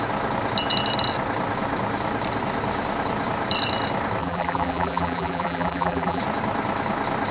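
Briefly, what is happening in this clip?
A truck engine running steadily.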